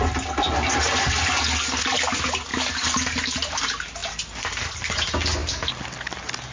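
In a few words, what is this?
water splashing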